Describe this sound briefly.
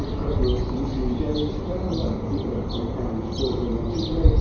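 Small birds chirping and singing throughout, with a pigeon cooing in repeated low notes.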